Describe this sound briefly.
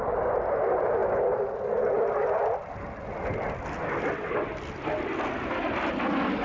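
F-16 Fighting Falcon's single jet engine running loudly through a flying display.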